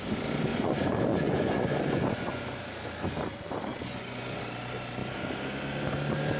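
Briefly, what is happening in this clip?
Bajaj Pulsar NS200 single-cylinder engine ticking over.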